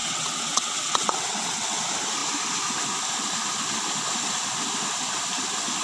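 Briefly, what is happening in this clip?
A stream running steadily over rocks, an even rush of water.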